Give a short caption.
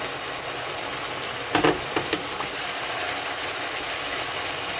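Kitchen cooking sounds.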